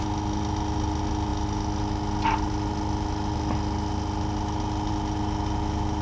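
Bedini SSG pulse motor running steadily at about 1,500 rpm, its CD rotor spinning past the drive coils: an even machine hum with several steady held tones.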